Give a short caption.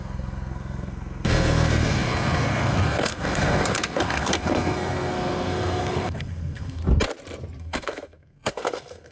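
A car running close by as its tyre rolls over objects and crushes them.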